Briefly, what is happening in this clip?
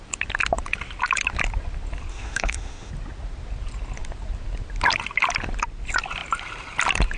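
Sea water sloshing, gurgling and splashing around an action camera as it dips in and out of the water, with many sharp knocks and splashes scattered throughout.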